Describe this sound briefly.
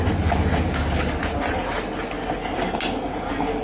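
A plastic Dahua bullet IP camera housing being worked open by hand: light rubbing and a run of small clicks and taps as the shell is twisted.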